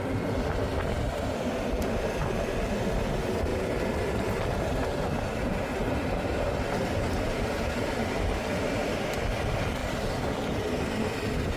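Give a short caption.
Golf cart driving along a paved road.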